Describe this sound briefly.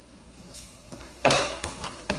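Cardboard box and its packaging being opened and handled.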